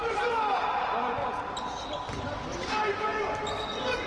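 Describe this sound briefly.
Futsal ball being kicked and bouncing on a hard indoor court, short sharp knocks scattered throughout, with players calling out to each other, all echoing in a large sports hall.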